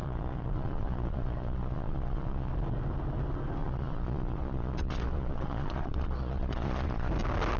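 Loud, distorted low rumble of a moving vehicle, with a few sharp clicks about five seconds in and again near the end.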